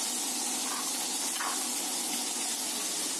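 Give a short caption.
Sliced onions and bay leaves frying in hot oil in a kadhai, a steady sizzling hiss.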